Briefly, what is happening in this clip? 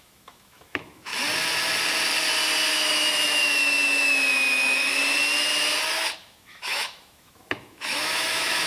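Cordless drill boring lead holes through a wooden plank into the boat's frame and stem for wood screws: a steady motor whine in three runs separated by short pauses.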